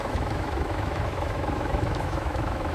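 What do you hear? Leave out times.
Small sailing boat's engine running steadily with a low rumble as the boat motors in under power.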